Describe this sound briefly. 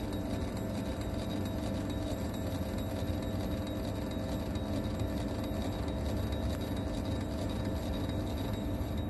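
Metal lathe running with a steady gear whine while a cutting tool turns down the scratched outside of a hydraulic cylinder piston.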